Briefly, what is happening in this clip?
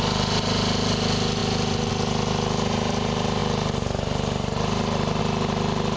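Strongland garden tractor's engine running at a steady speed, driving the hydraulics of its mini backhoe attachment as it digs.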